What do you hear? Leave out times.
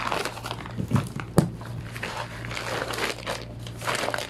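Plastic delivery bag crinkling and rustling as it is cut open with scissors and shrink-wrapped bamboo cutting boards are pulled out of it.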